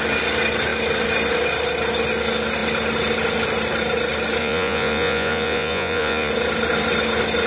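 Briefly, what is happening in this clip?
Borewell drilling rig powered by an Atlas Copco XRV 1200 air compressor, running steadily as compressed air blows water and cuttings out of the casing. It is a constant, unchanging machine noise with several held tones over a hiss of rushing air and water.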